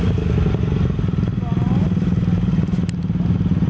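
Racing quad bike's engine running steadily as it drives through the mud, with a single sharp click about three seconds in.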